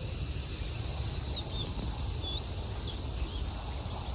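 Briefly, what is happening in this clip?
Insects chirring outdoors: a steady, high-pitched drone of rapid even pulses.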